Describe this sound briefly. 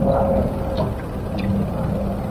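Low steady rumble aboard a fishing boat with a faint steady hum, broken by a few sharp taps and clicks.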